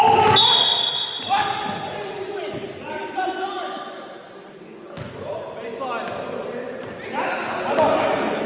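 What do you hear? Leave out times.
Live basketball play in a large gym: a basketball bouncing on the hardwood floor, sneakers squeaking and players calling out, all echoing in the hall.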